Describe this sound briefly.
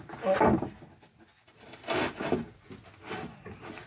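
Wooden boards being shifted and set down in an attic.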